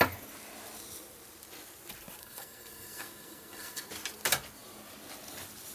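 Knocking and clattering of bed panels being handled and lifted out of a van's bed frame: a thump just after the start, a few faint knocks, and a sharper clatter about three-quarters of the way through.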